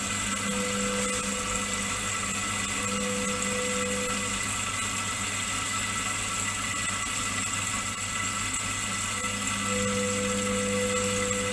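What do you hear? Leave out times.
Indesit front-loading washing machine in its wash phase: water sloshing as the drum turns a load of towels, with a steady machine hum.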